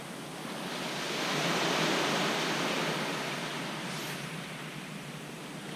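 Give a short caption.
Surf breaking on a shingle beach.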